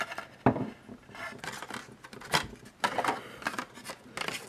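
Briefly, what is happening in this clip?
Hex key working the bolts of a metal bike stem's faceplate while the stem and its cardboard backing card are handled.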